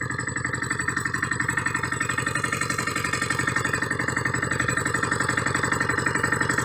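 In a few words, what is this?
walking tractor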